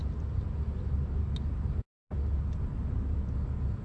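Steady low rumble of wind buffeting the microphone outdoors, with a few faint ticks over it; the sound drops out to silence for a moment about halfway through.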